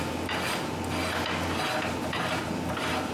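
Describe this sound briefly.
Black knob being screwed by hand into a Bosch CM10GD miter saw to lock it, turned over and over: a string of faint, irregular scrapes and clicks from the threads and the hand rubbing on it.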